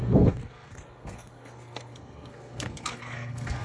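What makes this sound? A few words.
machine hum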